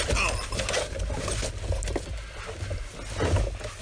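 Canoe being boarded and pushed off from a riverbank: a low rumble with a few knocks as the hull shifts and the paddler settles in.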